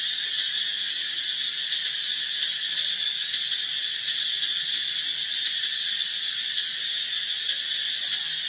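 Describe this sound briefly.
Steady chorus of insects in tropical forest: a continuous high-pitched shrill drone that holds level throughout.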